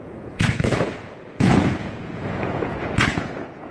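Aerial firework shells bursting overhead in a string of sharp bangs, each trailing off in a rolling echo: two close together about half a second in, a louder one with the longest echo shortly after, another about two and a half seconds in, and one more right at the end.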